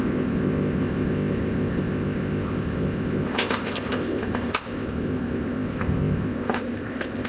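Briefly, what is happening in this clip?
Case 580 Super M backhoe loader's diesel engine running steadily, its note swelling and easing as the hydraulics take load, with occasional sharp knocks from the bucket working in the soil beside the concrete culvert pipes.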